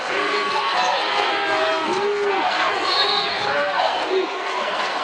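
Basketball arena during live play: a ball dribbling on the hardwood court under many overlapping shouting voices from the crowd and players.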